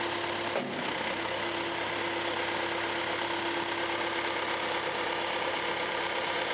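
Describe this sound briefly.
Terex backhoe loader's diesel engine running steadily, with a steady whine over it while the loader arms raise and tip the bucket.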